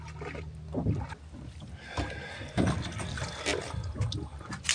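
Small fishing boat at rest on the water: a steady low hum under scattered soft knocks and water sounds, with one short sharp splash or squirt about four and a half seconds in.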